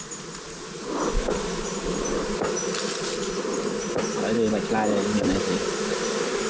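Bees buzzing en masse, a dense steady hum that swells up about one and a half seconds in, with a few sharp clicks or taps over it.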